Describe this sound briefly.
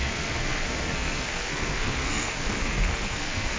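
A steady, loud hiss fills the sound.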